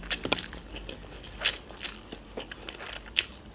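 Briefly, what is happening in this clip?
Close-miked eating of Big Bon instant noodles: slurping strands in off a fork and chewing, with irregular short sharp mouth sounds.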